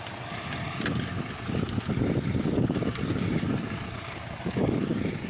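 Tractor engine running steadily as it pulls a two-row seed planter through soft soil, with irregular swells of low rumble and a few light clicks.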